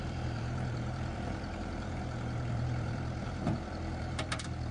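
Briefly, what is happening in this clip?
Farm tractor engine running at a steady idle.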